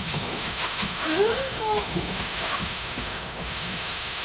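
Sliced onions and green chillies sizzling in a hot non-stick frying pan while a wooden spatula stirs them: a steady frying hiss.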